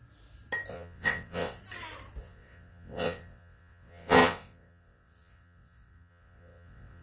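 A metal spoon clinking against a ceramic bowl while minced beef is scooped out of it: five sharp clinks with a short ring, the loudest about four seconds in.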